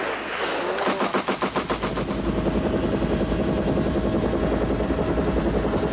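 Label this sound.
helicopter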